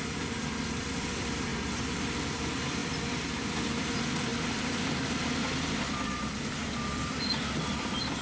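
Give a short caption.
Heavy diesel earthmoving machinery running steadily under load, with a reversing alarm beeping in three short runs.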